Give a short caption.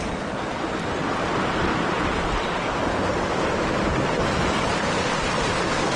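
Sea surf washing over the rocks: a steady rush of waves that slowly grows louder.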